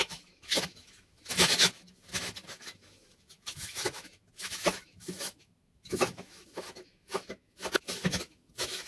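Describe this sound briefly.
Knife and hands working vegetables on a wooden cutting board: irregular knocks, scrapes and rubs, some brief and some longer rasping strokes.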